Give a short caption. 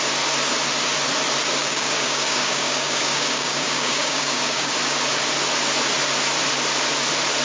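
Steady cabin noise of an Aerotrek A240 light sport aircraft in cruise: engine and propeller drone with a low hum under a loud rush of wind.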